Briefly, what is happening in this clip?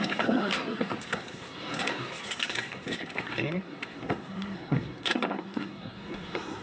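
Car seat belt being drawn out and fastened: the webbing sliding and the metal latch plate and buckle clicking and knocking.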